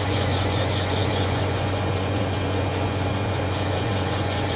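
Small LEGO electric motor running steadily, driving a plastic gear train with a continuous hum and whirr.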